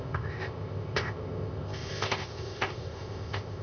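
A metal spoon stirring gravy in an enamelled pan, with a few light clicks of the spoon against the pan over a steady low hum; a faint high hiss comes in about two seconds in.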